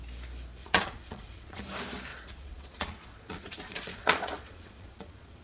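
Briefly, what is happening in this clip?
Paper cards and a small cardboard box being handled and slid together: scattered light taps and knocks with a brief rustle of cards being pushed in.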